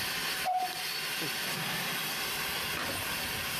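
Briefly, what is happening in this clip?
GWR 1366 Class pannier tank steam locomotive hissing steam while standing.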